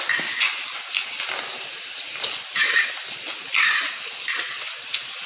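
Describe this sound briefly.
Close-up chewing of crisp salad: irregular wet crunches and crackles.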